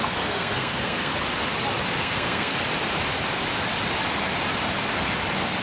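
Steady, even rush of water spilling over the rock cascades of a waterfall into pools.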